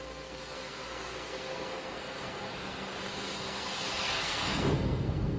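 Light-show soundtrack over loudspeakers: a rush of noise swells to a peak about three and a half to four and a half seconds in, then drops into a deep low rumble.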